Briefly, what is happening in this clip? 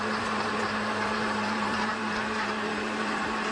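Countertop jug blender running steadily with a constant motor hum, blending a thin, milky artichoke juice with lemon, honey, water and milk.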